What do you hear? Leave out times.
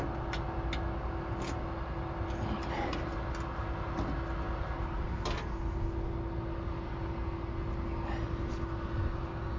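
Diesel engine idling steadily, a low rumble with a constant hum, with a few scattered sharp clicks and knocks.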